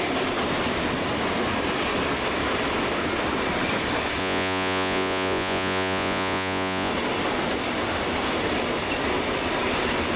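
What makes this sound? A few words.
freight train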